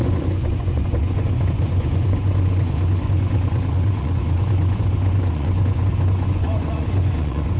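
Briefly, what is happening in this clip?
Brand-new 3,000-horsepower drag-car engine, just fired up, running at a loud, steady idle. The fresh engine is being run in so its newly machined parts can bed in together.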